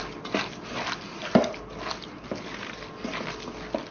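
Peeled hard-boiled eggs being squished and mashed by hand in a stainless steel bowl: a quick, irregular run of soft wet squelches and light taps, with one sharper knock about a second in.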